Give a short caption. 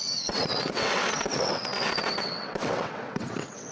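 Consumer fireworks batteries firing, a fast, steady string of launch thuds and aerial bangs.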